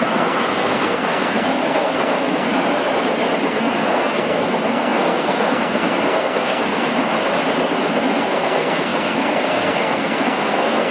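Passenger train passing close by at speed: a loud, steady rush of wheels and wind. The tail of the locomotive's horn dies away about half a second in.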